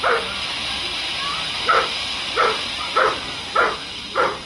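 A dog barking: one bark, a pause, then five more in a regular run about two thirds of a second apart. Under the barks runs the steady hiss of a conical firework fountain spraying sparks.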